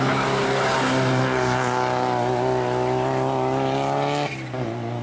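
Race car engine pulling hard at high revs on a hillclimb, its pitch holding and slowly rising, with a brief drop in revs about four and a half seconds in, like a lift or gear change.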